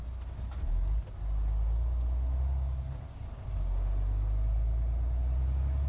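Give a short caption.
MAN TGX 470 truck's straight-six diesel engine running under way, heard inside the cab, its low drone swelling and easing as the throttle comes on and off.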